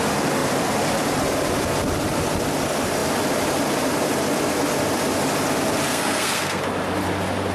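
Rebuilt refrigeration compressor and its plant running under charge: a steady mechanical running noise with a low electric-motor hum. About seven seconds in, the hiss drops away while the hum carries on.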